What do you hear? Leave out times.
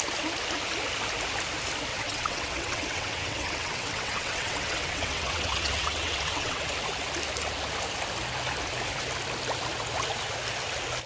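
Small river flowing, a steady rush of water over rocks and debris.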